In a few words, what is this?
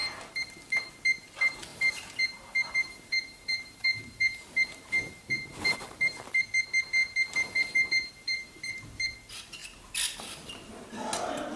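clamp meter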